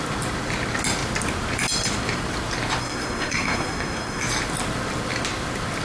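A metal fork clinking and scraping against a china plate a few times, the loudest clink about one and a half seconds in.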